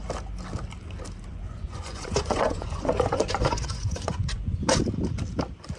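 Split wooden planks and firewood knocking and clattering as they are picked up and stacked, with a run of sharper wood-on-wood knocks from about two and a half seconds in.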